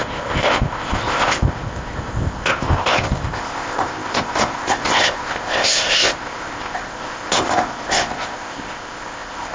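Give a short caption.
Irregular clinks, knocks and short scrapes of hard camp gear or cookware being handled, over a steady background hiss.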